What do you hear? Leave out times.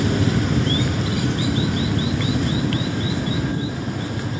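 A steady low rumble.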